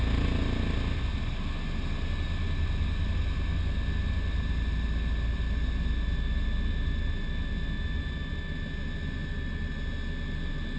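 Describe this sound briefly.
Bo 105 twin-turbine helicopter in flight, heard from inside the cabin: a steady turbine whine over rotor and air noise.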